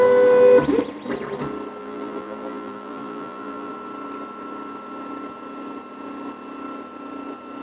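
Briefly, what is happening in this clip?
Geeetech A20 3D printer running just after a print is aborted.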